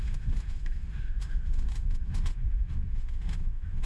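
Wind buffeting the microphone while riding a bicycle: a heavy, uneven low rumble with scattered clicks and rattles.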